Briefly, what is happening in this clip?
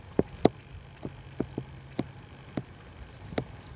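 Irregular sharp clicks and knocks, about fifteen in all, scattered unevenly over a quiet outdoor background.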